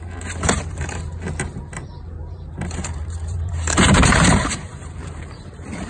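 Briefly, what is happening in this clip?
A common myna moving about inside a cardboard box: a light knock.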